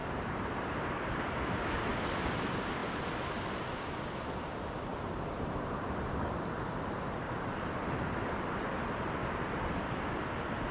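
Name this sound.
car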